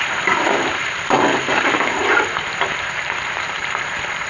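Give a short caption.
Sliced onions sizzling in hot oil in a metal pot while a metal slotted spoon stirs them, with occasional scrapes and taps of the spoon against the pot. The onions are frying on their way to golden brown.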